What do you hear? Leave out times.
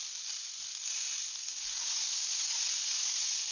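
Diced potatoes, carrots and green peas sizzling steadily in hot coconut oil in a stainless steel pan while being stirred, as they are sautéed to coat them in oil.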